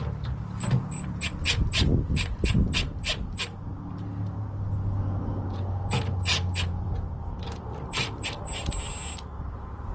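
Ratchet wrench clicking in runs of quick sharp clicks as a half-inch nylon-insert lock nut is drawn down onto a bolt.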